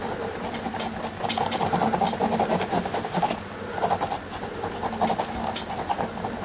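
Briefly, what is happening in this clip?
An inkless ballpoint pen traced firmly over a photo print laid on a stretched canvas. Irregular scratching and rubbing strokes come and go with small clicks, as the pen pushes the transfer paper's pigment through onto the canvas.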